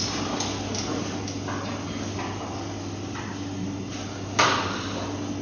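Steady low hum with a held tone above it, scattered clicks and crackles, and a sharp knock about four and a half seconds in, from a live experimental sound performance.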